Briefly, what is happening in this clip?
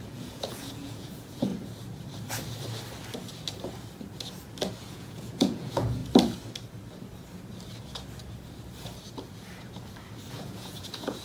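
Cocker spaniel puppy playing with a knotted fabric rope toy on a wooden floor: faint scratching and rustling with scattered light clicks and a few soft knocks.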